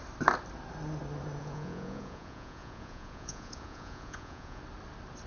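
A sharp click, then a few faint small metallic clicks and jingles from a keyring with a permanent match and keys being handled.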